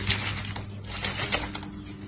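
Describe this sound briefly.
Baking paper crinkling and rustling under hands spreading vegetable pieces across a lined baking tray.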